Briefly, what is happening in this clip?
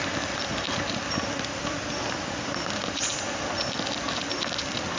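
Open wood fire crackling.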